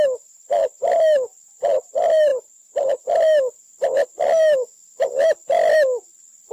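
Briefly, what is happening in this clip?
Recorded calls of spotted, red collared and zebra doves mixed together.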